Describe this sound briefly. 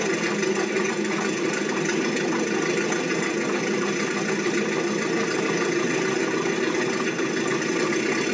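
Steady mechanical running noise, engine-like, with some rattle, holding an even level without letting up.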